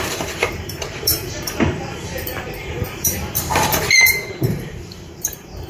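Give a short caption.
Metal spoon clinking and scraping against a stainless steel bowl while stirring chopped onion into a soft mashed filling. Scattered light clicks run throughout.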